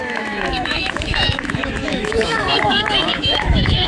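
Several voices shouting and cheering over one another, high-pitched and without clear words, in celebration of a goal just scored.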